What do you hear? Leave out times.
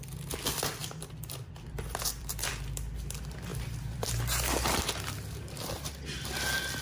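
Plastic packaging crinkling and crackling as a sealed box of rubber O-rings is unwrapped and opened, with scattered sharp clicks from handling the plastic case.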